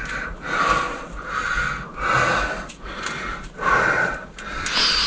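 A person breathing audibly close to the microphone, a breath roughly every second.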